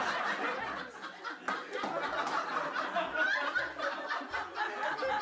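Audience laughing and chuckling, many voices at once.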